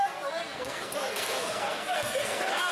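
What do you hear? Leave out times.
Basketball bouncing on a hardwood gym floor, in a large echoing gym full of the voices of players and onlookers.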